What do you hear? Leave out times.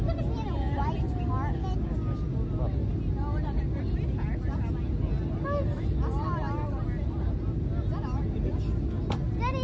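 Airliner cabin noise during descent on approach: a loud, steady low rumble of the jet engines and airflow with a constant hum, heard from a window seat. Faint, indistinct voices sit underneath.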